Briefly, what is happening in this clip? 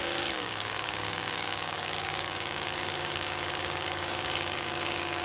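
Cadillac engine of an old International mud-bog pickup idling while the truck sits stuck in the mud pit.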